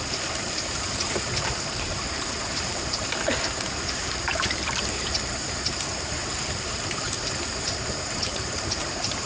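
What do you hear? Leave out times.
Stream water trickling steadily.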